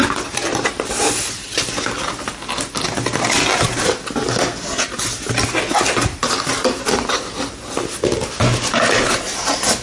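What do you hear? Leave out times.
A cardboard box being opened and unpacked by hand: the flaps and the white foam packing insert scrape, rustle and knock irregularly, with a few sharper knocks along the way.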